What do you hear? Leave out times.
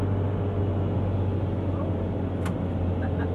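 Car engine and road noise heard from inside the moving car's cabin: a steady low drone whose pitch shifts slowly.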